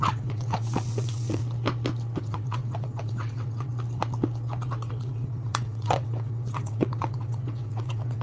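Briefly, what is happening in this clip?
Close-miked biting and chewing of brittle pieces.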